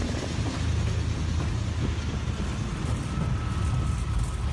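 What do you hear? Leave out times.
Class 35 Hymek diesel-hydraulic locomotive's Maybach V16 diesel engine running under load as the locomotive banks a train from the rear, heard from inside its cab: a steady, deep rumble under a constant hiss of running noise.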